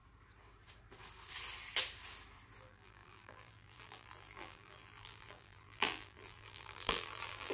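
Shiny gift-wrapping paper being unwrapped by hand: rustling and crinkling with several sharp tearing crackles, starting about a second in.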